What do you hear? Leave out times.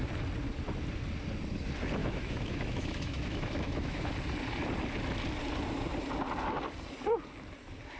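Wind buffeting the microphone and tyres rolling over dry dirt as a mountain bike descends fast, a steady rushing rumble.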